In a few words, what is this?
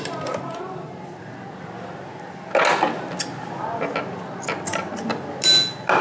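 sewing machine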